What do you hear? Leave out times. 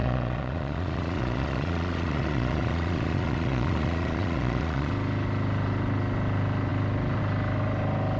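Outrigger boat's (bangka) engine running steadily with the boat under way.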